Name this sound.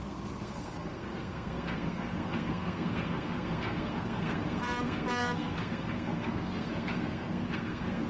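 helicopter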